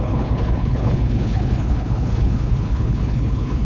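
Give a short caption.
Yamaha XT1200Z Super Ténéré motorcycle running under way: a steady loud engine and road rumble, with the pitch gliding up and down as it speeds up and slows.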